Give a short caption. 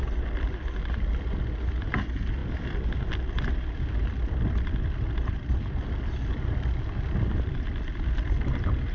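Mountain bike rolling fast over a dirt singletrack: steady tyre and riding noise with a heavy low rumble of wind on the microphone, and scattered clicks and rattles from the bike over bumps.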